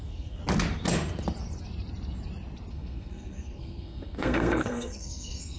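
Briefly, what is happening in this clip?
A few small metallic clicks and clinks as a wire hook is attached to a miniature tractor.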